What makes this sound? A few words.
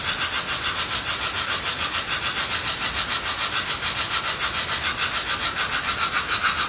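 spirit box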